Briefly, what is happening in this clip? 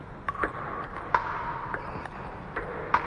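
Table tennis rally.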